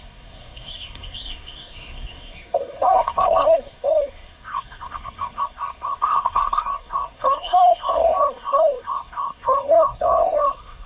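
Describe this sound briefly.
Doves cooing: a zebra dove's long, rapid runs of staccato cooing notes, alternating with groups of three or four lower, bouncing coos from a spotted dove. Smaller birds chirp faintly above them.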